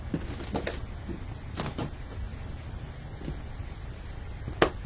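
Scattered light taps and clicks from handling paintbrushes and painting supplies, with one sharper click near the end, over a steady low hum.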